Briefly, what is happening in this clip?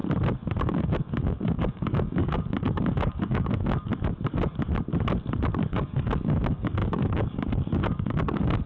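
Wind buffeting the microphone of a head-mounted camera: a loud, steady, low rumble that flutters irregularly throughout.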